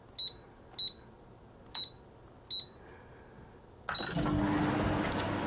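Samsung CM1929 commercial microwave's keypad beeping four times as the buttons are pressed. About four seconds in a relay clicks and the oven starts running at full power with both magnetrons on, a steady hum with fan noise.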